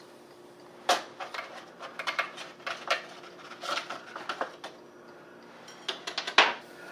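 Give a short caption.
Metal mini offset spatula clinking and scraping against a nonstick frying pan and a plate as a cooked crepe is lifted out, with the pan knocking on the glass-top electric stove.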